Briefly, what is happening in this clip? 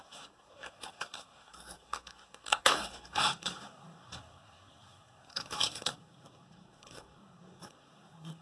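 Green husks being torn and peeled off an ear of fresh sweet corn by hand, with the silk pulled away.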